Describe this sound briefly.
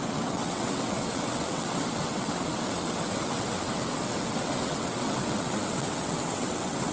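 The Krimml Waterfalls, a large alpine waterfall on the Krimmler Ache, pouring heavy white water over rock.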